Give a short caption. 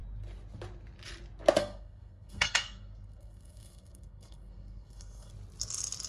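Kitchen handling sounds from home cookie baking: rustling and crinkling, with scattered sharp clicks and knocks.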